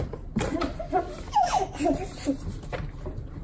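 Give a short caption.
A baby laughing and squealing in short bursts.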